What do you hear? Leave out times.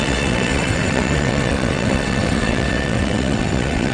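Steady jet aircraft noise on an airport apron: a continuous low rumble and hiss from parked airliners.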